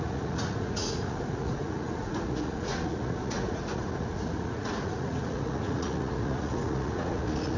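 Plates and cutlery clinking on a stainless-steel cafeteria serving counter: a handful of sharp, separate clinks over a steady background hum.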